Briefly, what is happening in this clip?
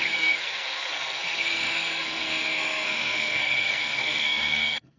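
Electric angle grinder running steadily as it cuts into a wooden chair part, the motor whining under load.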